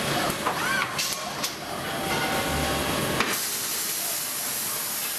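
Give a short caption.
Machinery noise from an automated bicycle-rim welding cell. It starts with mixed clanks and clicks.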